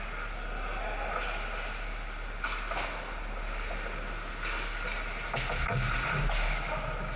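Ice hockey play in front of the net: skates scraping the ice and sticks clacking over a steady background hum, with a cluster of sharp cracks about five and a half seconds in, the loudest of them a single hard hit as the play reaches the goalie.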